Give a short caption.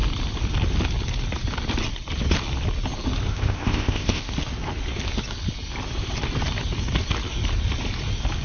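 Mountain bike ridden over a rough dirt trail: a constant low rumble with dense, irregular clattering and rattling of the bike over the ground.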